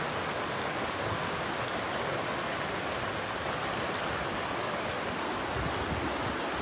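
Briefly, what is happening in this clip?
Mountain trout stream running over rocky riffles and small rapids: a steady wash of moving water.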